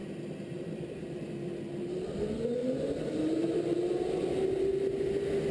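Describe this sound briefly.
Electric go-kart motor whining under way.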